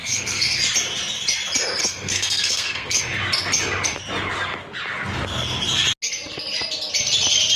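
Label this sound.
lovebird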